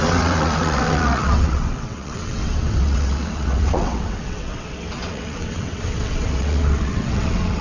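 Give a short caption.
A WWII military jeep's four-cylinder flathead engine running and revving unevenly as the jeep is driven slowly out of the workshop, heard from the driver's seat with some body rattle.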